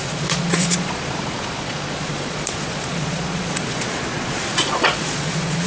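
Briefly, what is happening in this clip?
Small, sharp, irregular clicks and snips of oval tinsel being stripped by hand, its metal wrapping pulled off the thread core.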